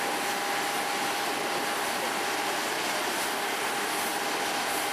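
Steady drone of construction site machinery running at a constant level, with a steady whine held through it.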